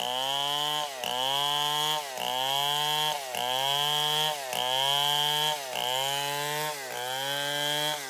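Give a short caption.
Stihl 070 two-stroke chainsaw ripping a merbau log lengthwise into beams.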